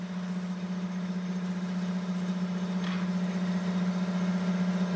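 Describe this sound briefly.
Pneumatic impact wrench working a lower control arm bolt in a car's front suspension: a few short bursts.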